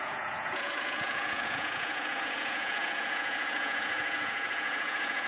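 Vintage tractor engine running steadily under load as it tows a working reaper-binder through standing wheat.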